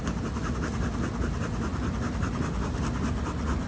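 Bee smoker being worked low over a swarm to drive the bees toward a box: a soft, even run of fast scratchy strokes.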